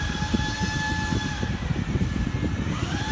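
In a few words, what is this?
machine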